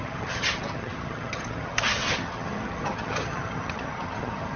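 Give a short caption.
Light, scattered metal clicks and ticks of a hand driver turning and seating a small bolt in a motorcycle steering damper's clamp mount, over a steady low hum.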